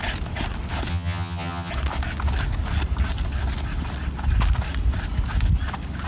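Hoofbeats of a trotting Thoroughbred horse on sand arena footing, a run of light, regular footfalls. Two louder, duller low thuds come about two thirds of the way through.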